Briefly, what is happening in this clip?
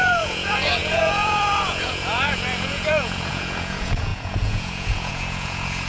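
Single-engine high-wing propeller plane's piston engine running.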